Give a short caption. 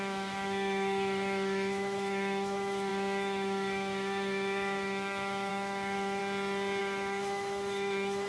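UNICO TT milling machine's spindle running at speed with a steady, high machine whine as it cuts closed-cell foam.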